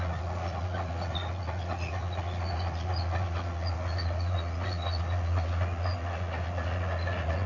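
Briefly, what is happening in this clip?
Heavy diesel earthmoving machinery running steadily, with a low engine hum and metallic clatter.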